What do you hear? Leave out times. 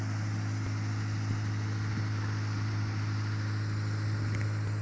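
Suzuki Samurai engine running steadily at low revs as the 4x4 crawls through a muddy ditch, one even drone with no revving.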